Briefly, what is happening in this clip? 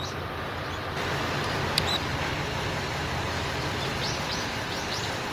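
Steady low hum of a diesel railcar's engine idling.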